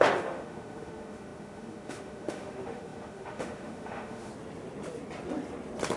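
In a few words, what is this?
boxing punches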